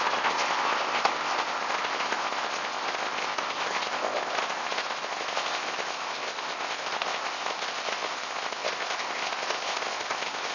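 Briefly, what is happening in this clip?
Steady heavy rain falling on wet pavement: an even hiss with many fine drop ticks.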